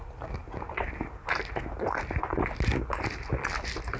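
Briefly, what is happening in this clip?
A person chewing and biting a sauced chicken wing close to the microphone.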